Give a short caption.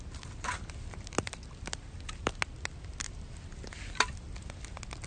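Twigs burning in a small folding metal wood stove, crackling with sharp pops scattered irregularly throughout, over a steady low rumble.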